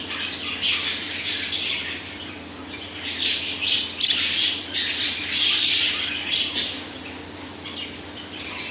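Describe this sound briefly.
Budgerigar chattering: rapid, scratchy chirps and warbles in clusters that come and go, over a faint steady hum.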